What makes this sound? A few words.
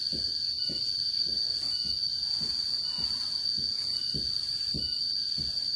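rooster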